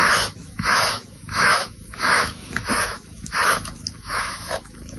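A grooming brush swishing through a cat's fur in repeated strokes, about one and a half a second, stopping near the end.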